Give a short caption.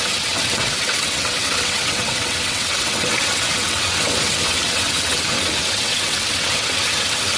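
Whole salt-sprinkled tilapia frying in hot oil in a pan: a steady sizzling hiss.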